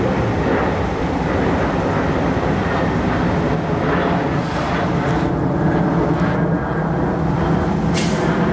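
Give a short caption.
BNSF diesel locomotives running as they slowly pull a grain train past, with engine pitch slowly shifting.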